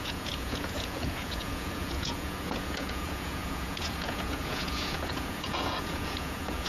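Scattered small clicks, taps and scrapes of hands working the shifter's parts and rubber boot loose in the car's console opening, over a low steady hum.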